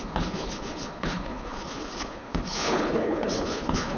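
Chalk writing on a chalkboard: scratchy strokes with a few short, sharp taps at uneven intervals.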